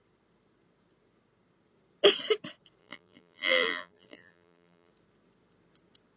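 A woman's stifled, breathy laughter in two short bursts, about two and three and a half seconds in. A few faint clicks come near the end; the rest is near silence.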